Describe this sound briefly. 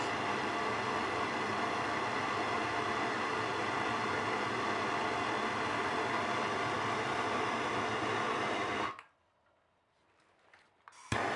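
Handheld gas torch flame hissing steadily on a copper pipe joint, heating it to sweat solder into the fitting.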